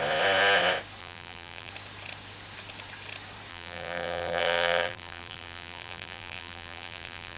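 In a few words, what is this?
dog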